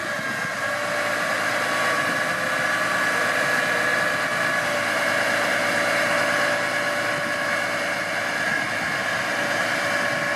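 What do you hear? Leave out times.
Truck engine running with the hydraulic pump of an Altec bucket-truck boom, a steady whine with small shifts in pitch, while the boom is operated.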